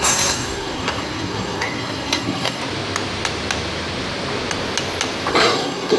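Hand tools clinking and tapping against steel transmission parts: about a dozen sharp, irregular metallic clicks, with a short ringing metal scrape near the start and a longer scrape near the end.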